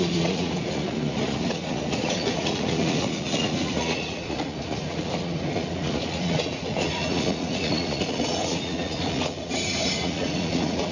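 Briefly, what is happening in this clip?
Freight train of railroad tank cars rolling past, steel wheels clacking steadily over the rail joints, with occasional sharper clanks and a little wheel squeal.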